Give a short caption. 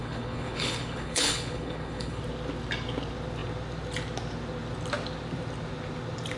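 Close-miked eating sounds: noodles and seafood slurped and chewed.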